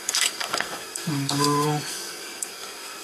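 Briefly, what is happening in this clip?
Small metal tools clicking and clinking against a small metal tin and the bench at scattered intervals, a dozen or so light taps and scrapes during careful hand soldering work. A faint steady hum sits underneath.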